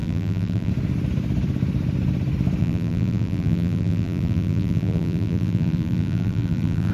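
A small engine running steadily at constant speed, a low hum that does not change.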